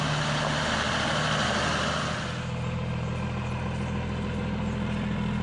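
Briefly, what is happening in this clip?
1999 Dodge Ram's 5.9-litre 24-valve Cummins turbo-diesel inline-six running as the truck drives up on gravel.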